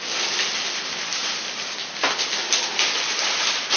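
Small plastic baggie crinkling and rustling as a pin fastened through it is worked loose by hand, with two light clicks, one about halfway through and one at the end.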